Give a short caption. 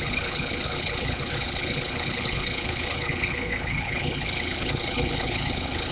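Scroll saw running with a 14-teeth-per-inch Polar No. 7 blade cutting through a paper-backed plexiglass sheet: a steady motor rumble under a rasping hiss of the cut. The blade is throwing free-flowing chips, the sign of a clean cut rather than the blade melting the plastic.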